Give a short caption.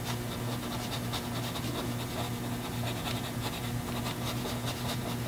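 Paintbrush scratching across a canvas in light, quick horizontal strokes, over a steady low hum.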